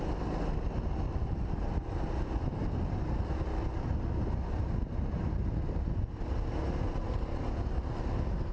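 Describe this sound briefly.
Go-kart engine running on track under throttle, heard from a camera mounted on the kart; loud and steady, with small shifts in the engine note through the corners.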